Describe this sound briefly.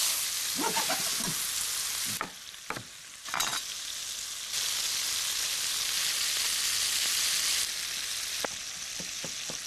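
Chicken-breast pieces sizzling as they fry in a hot pan, the sizzle stepping louder and softer several times.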